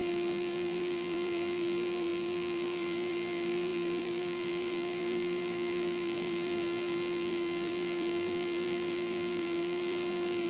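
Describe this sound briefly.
Handheld mattress vacuum cleaner running steadily as it is moved over a mattress: an even motor whine that holds one pitch throughout.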